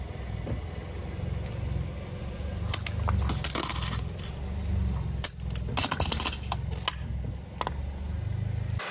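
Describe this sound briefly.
Car tyre rolling slowly over plastic toothpaste tubes, crushing them: four bursts of sharp cracking and popping as the plastic tubes and their caps split, over a low steady rumble.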